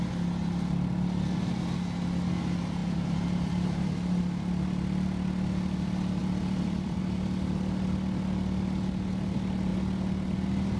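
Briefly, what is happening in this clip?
ATV engine running steadily at a constant speed.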